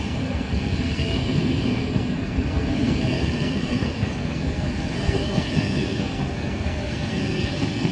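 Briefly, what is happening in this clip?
Swiss SBB passenger coaches rolling along the platform track, a steady rumble of wheels on rail.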